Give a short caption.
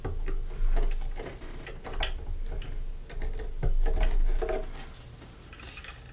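Hard statue pieces being handled and pushed together as a figure is fitted onto its base. Scattered light clicks and knocks come a few times throughout, over low bumps and rubbing against the table.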